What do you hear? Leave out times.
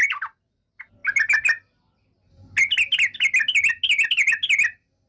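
Yellow-vented bulbuls (trucuk) chattering in a wild fight.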